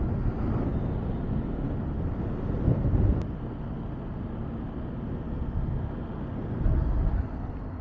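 Motorcycle riding along the road: a steady engine hum under heavy rumbling wind and road noise, swelling louder twice.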